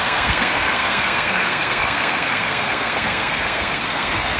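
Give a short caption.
Shallow mountain stream running over rocks: a steady rushing wash of water.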